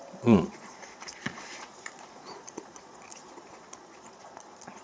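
A person chewing a mouthful of canned mackerel, with quiet mouth clicks and smacks. About half a second in comes a short hum with a falling pitch, the loudest sound.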